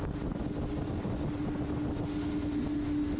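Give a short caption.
Ski-Doo Renegade Adrenaline snowmobile engine running at a steady, unchanging pitch, with wind noise and track and snow rush under it.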